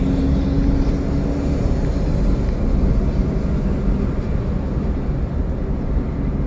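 Steady low rumble of road and engine noise heard inside a moving car's cabin, with a faint hum over it that stops about one and a half seconds in.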